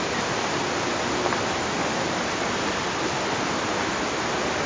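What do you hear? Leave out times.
Steady rushing noise of running water, even and unbroken.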